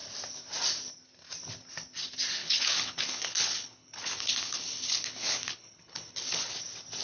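Paper pages of a textbook being turned and handled, rustling in several bouts with short pauses between them.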